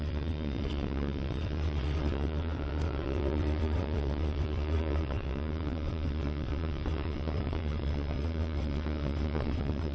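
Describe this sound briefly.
ATV engine running steadily under way, a loud low drone.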